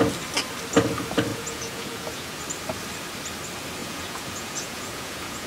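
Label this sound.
deer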